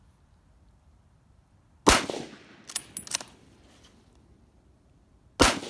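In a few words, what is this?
rifle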